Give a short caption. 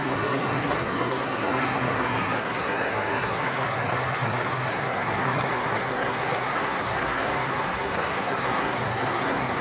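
Diesel engines of demolition excavators and lorries running steadily together, a continuous engine din with a hum that wavers a little in pitch.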